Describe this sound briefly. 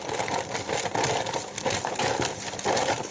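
Samsung Ecobubble front-loading washing machine's drum tumbling wet towels in soapy water with the door open, the load sloshing and slapping in quick irregular splashes.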